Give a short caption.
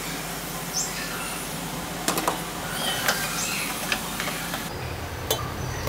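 Gulab jamun dough balls deep-frying in hot oil.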